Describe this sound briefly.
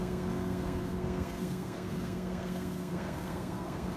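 Fishing boat's outboard motor running at a steady speed, a constant even hum, with wind buffeting the microphone.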